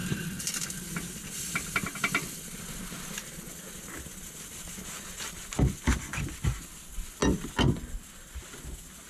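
A large kitchen knife knocking dully on a wooden cutting board as it cuts through a rolled burrito. There are a few knocks past the middle, and the two loudest come in quick succession near the end.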